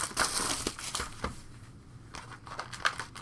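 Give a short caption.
Foil trading-card pack wrappers being torn open and crinkled, a long run of rustling with scattered sharp clicks and taps from handling the cards and cardboard box.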